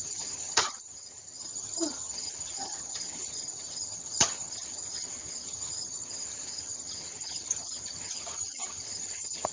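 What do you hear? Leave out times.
A steady, high-pitched chorus of insects with an evenly pulsing trill under it. Several sharp knocks and clicks are scattered through it.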